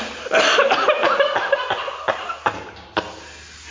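A person laughing and coughing, then a few short, sharp clicks over a faint, steady low hum.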